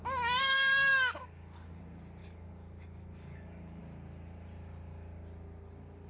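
An infant gives one loud, high-pitched cry lasting about a second, a moment after the start, over a steady low hum.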